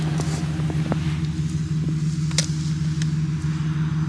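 Vehicle engine idling steadily, with a few light clicks and one sharper tick about two and a half seconds in.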